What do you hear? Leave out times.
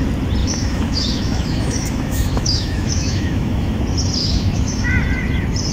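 Small birds chirping over and over in short high calls, faintly, over a low steady background noise.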